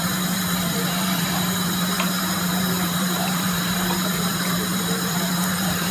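Pot of broth at a boil, a faint even bubbling hiss over a steady low hum, with a few faint knocks of a wooden spoon in the pot.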